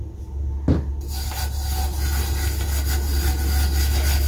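A single sharp knock about a second in, then a hand rubbing loose glitter onto a tumbler covered in double-sided adhesive, a steady rubbing sound made of repeated strokes.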